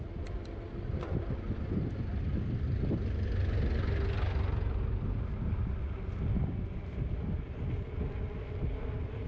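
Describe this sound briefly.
Motorcycle engine running at a steady cruising speed, with road and wind noise.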